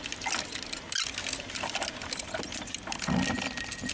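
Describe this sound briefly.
Small metallic clicks and rattles of a bobbin being fitted into a vintage Singer sewing machine's bobbin compartment, with the parts handled by hand.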